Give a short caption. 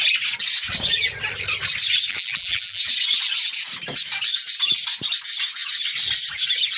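Budgerigars and other small parrots in a breeding aviary chattering and chirping together in a dense, unbroken chatter.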